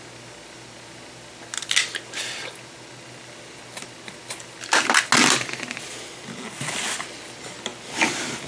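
Hand-work noise on leather at a workbench: a sharp click about one and a half seconds in, a cluster of loud knocks around the middle, and softer rustling of the leather being handled near the end, over a low steady hum.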